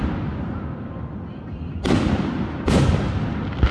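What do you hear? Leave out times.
Aerial firework shells bursting: five sharp bangs, each trailing off in a long echoing rumble.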